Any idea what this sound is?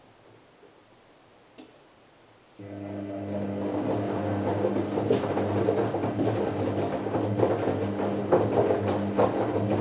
Sound effects > Objects / House appliances
Washing Mashine
Old recording, made probably with phone left next to a working washing machine, in early 2015.